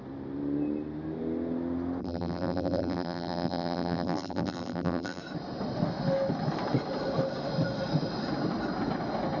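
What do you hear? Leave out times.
A Tatra articulated tram moving off, with a whine from its motors that rises gradually in pitch.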